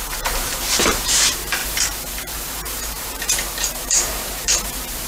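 Light, irregular metallic clicks and scrapes of spanners working the throttle cable adjuster on a motorcycle's carburettors, with the throttle cable being worked; one louder knock about a second in.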